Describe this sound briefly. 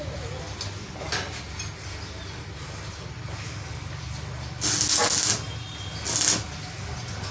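Stick (arc) welding on a steel railing frame.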